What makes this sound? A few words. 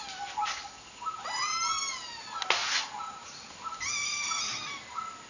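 kitten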